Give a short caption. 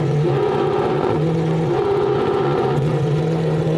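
Pagani Huayra R's naturally aspirated V12 running loudly at a fairly steady pitch.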